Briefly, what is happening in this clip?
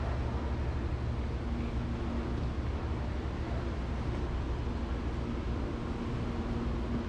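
Amtrak passenger train noise: a steady low rumble with a constant hum over it.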